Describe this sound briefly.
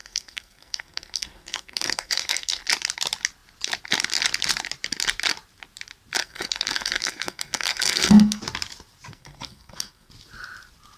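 Clear plastic wrap crinkling and tearing as it is pulled off a new 6x6 speed cube, in four bursts with pauses between them.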